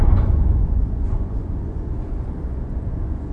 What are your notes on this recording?
In an abandoned coke plant, every landscape is extremely glaucous. Today its raining and theres a lot of wind. A semi-destroyed metallic door slams in the squall.